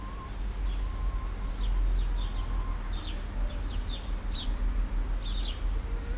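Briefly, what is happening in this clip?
Small birds chirping over and over.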